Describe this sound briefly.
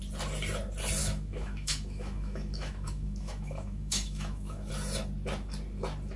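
Close-up mouth sounds of eating spicy Isan papaya salad with shrimp and vegetables.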